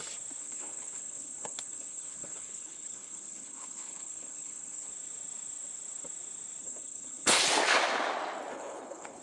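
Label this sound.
gunshot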